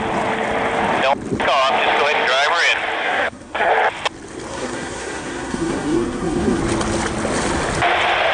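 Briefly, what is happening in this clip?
U-5 Graham Trucking unlimited hydroplane's turbine engine running at speed, a steady roar with a whine that climbs slowly in pitch.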